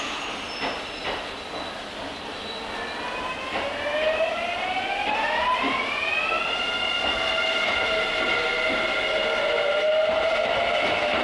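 A Kintetsu commuter electric train pulling out of the station. Its traction motors whine in several tones that rise in pitch from about three and a half seconds in, then level off into a steady whine that grows louder as the train gathers speed. A few clicks and knocks from the wheels and running gear are scattered through it.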